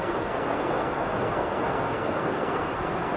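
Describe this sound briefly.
Steady rain falling: an even, unbroken hiss of precipitation that holds the same level throughout.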